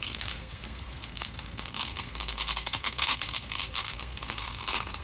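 Thick, already-cracked phone cover glass crackling and snapping as it is broken apart by hand: a dense run of small cracks that builds through the middle, with one sharper snap near the end.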